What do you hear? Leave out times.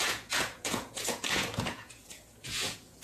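Tarot cards being handled and drawn from the deck.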